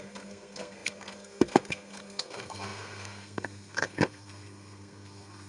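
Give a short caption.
Front-loading washing machine tumbling a wet load of plush toys: the drum motor hums steadily while the toys slosh and knock against the drum many times.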